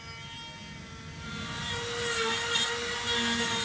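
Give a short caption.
Milwaukee cordless router running at speed with a steady high whine.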